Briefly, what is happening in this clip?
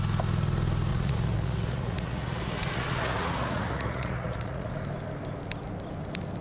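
Wind rumbling over the microphone of a moving bicycle, with light clicks throughout.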